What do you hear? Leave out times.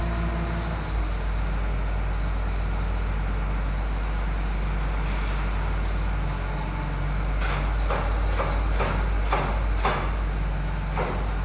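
Hydraulic excavator's diesel engine running steadily.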